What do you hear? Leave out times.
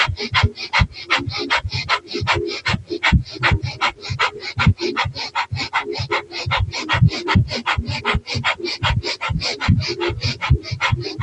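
Breath of fire.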